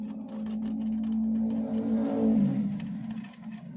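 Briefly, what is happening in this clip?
A machine's motor hums steadily, grows louder.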